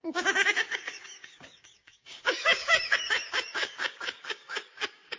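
Calico cat chattering: a rapid run of short, high clicking chirps, about eight to ten a second, breaking off briefly and then starting again for a longer run.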